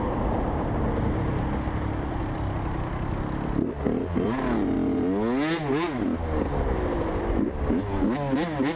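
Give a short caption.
Dirt bike engine revving up and down in quick surges while climbing a steep dirt hill.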